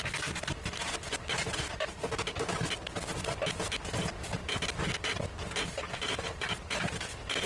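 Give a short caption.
Small paintbrush dabbing and stroking paint onto a plastic shower pan.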